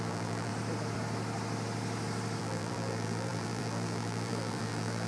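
A steady low mechanical hum, like an idling engine, with an even hiss over it.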